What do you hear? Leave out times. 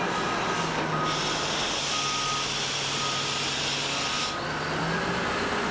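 Caterpillar 972M wheel loader's diesel engine running under load, its pitch rising and falling as it digs into sand and drives with a full bucket.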